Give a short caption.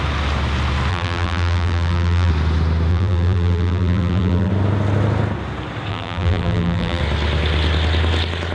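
Scania R500's V8 diesel running through straight pipes, a deep rumble as the truck drives by under power. The note steps up and down in pitch several times.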